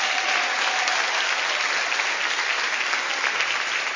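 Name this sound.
applause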